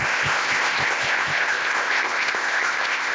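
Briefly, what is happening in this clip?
Audience applauding.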